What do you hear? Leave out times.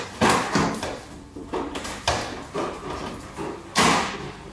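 Side panel of a Soprano laser machine's cabinet being fitted back onto the frame: a series of knocks and clatters as it is pushed into place.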